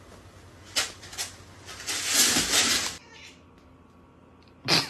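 A cat at a plastic litter box: two light clicks, then about a second of loud scratchy rustling. A couple of seconds later comes a single sharp thump as a cat pounces on a wooden floor.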